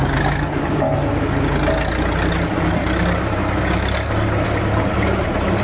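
Jessop road roller's diesel engine running steadily as the roller moves slowly forward.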